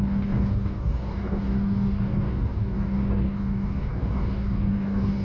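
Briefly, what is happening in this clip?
A passenger train running along the track, heard from inside the carriage.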